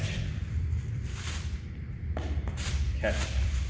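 A plastic bag rustling in short crinkly bursts as it is handled, tossed and caught, with shuffles of feet on a gym floor, over a low steady hum.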